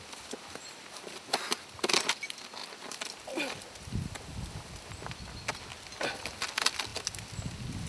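Scattered scrapes and knocks of a climber in climbing shoes clambering up a granite boulder. Wind rumbles on the microphone from about halfway.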